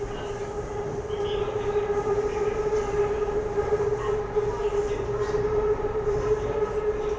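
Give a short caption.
Bangkok BTS Skytrain running, heard from inside the carriage: a steady rumble of running noise with a constant whine and its overtones above it.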